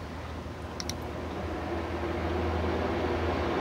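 Two quick computer-mouse clicks close together about a second in, over a faint steady low hum.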